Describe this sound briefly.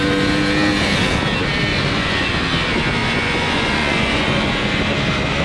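Yamaha racing motorcycle engine at high revs at speed on a track, with wind rushing past.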